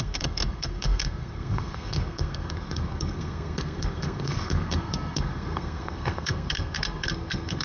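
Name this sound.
fingernail tapping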